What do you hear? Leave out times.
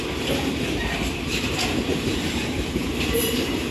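Broad-gauge freight tank wagons rolling past close by: a steady rumble of wheels on rail, with scattered short clanks and clicks as the wheels cross the rail joints.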